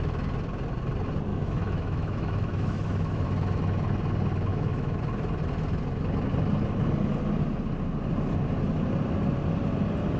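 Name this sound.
bus engine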